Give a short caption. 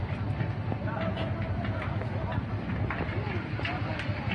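Soundtrack of a roadside phone video: a vehicle engine running low and steady, with distant voices of onlookers and scattered sharp claps that sound like people clapping.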